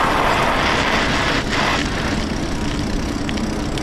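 Steady rushing ride noise of an e-bike on 4-inch fat tyres rolling over icy, snow-covered road, with wind on the microphone and a faint steady tone underneath.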